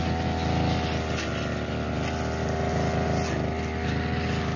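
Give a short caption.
Backpack brush cutter's petrol engine running steadily.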